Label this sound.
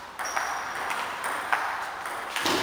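table tennis ball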